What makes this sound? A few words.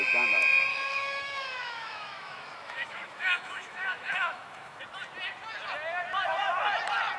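siren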